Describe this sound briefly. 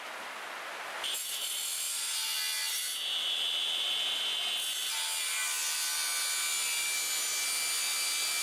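Electric compound mitre saw with an aluminium-cutting blade starting up and cutting aluminium angle.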